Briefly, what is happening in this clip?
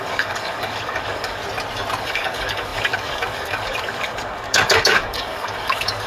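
Wire whisk stirring a thin milk-and-cream roux sauce in a stainless steel saucepan.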